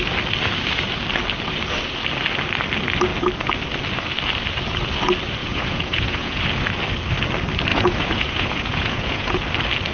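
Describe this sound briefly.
Mountain bike rolling fast down a gravel road: a steady crunching hiss of tyres on loose gravel, with scattered sharp knocks and clacks as the bike jolts over stones.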